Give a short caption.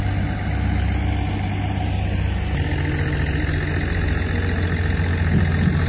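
Diesel engine of a D60 bulldozer running steadily.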